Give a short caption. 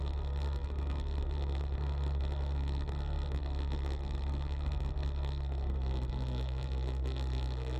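ATV engine running steadily as the quad rolls slowly over a dirt lot, with a deep constant rumble.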